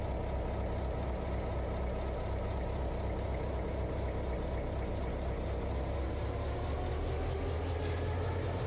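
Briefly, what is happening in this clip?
EMD two-stroke V16 diesel engine of a series 661 (G16) diesel-electric locomotive being started.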